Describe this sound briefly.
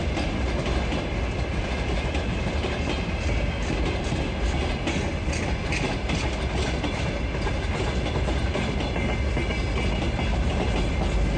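Freight train of open gondola wagons rolling past at speed. The wheels clatter rapidly and without a break over the rail joints.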